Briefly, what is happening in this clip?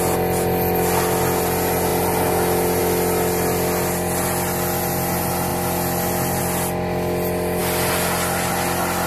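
Compressed-air spray gun spraying wood polish: a steady hiss of air and atomised finish, over a steady hum.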